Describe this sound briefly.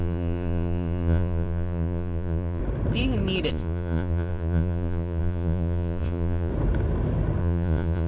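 Steady low rumble of road and engine noise inside a moving car's cabin.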